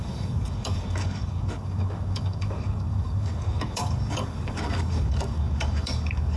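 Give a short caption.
Scattered small metallic clicks and taps of hands handling the carburettor and its linkage on a Briggs & Stratton Quantum lawn mower engine.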